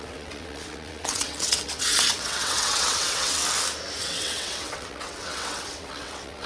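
Rustling, rubbing noise, strongest for about two seconds near the middle, with a few light clicks before it.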